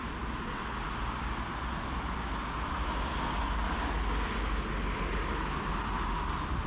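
Motorcycle under way: a steady mix of engine and wind noise, heaviest in a deep low rumble.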